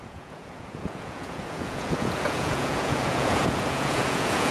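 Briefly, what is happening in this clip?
Strong gusting wind and driving rain from a tornado-producing storm, buffeting the microphone.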